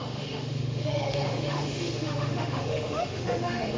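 A motor vehicle's engine running steadily close by, its low hum growing louder about a second in and easing near the end, under the chatter of a group of people.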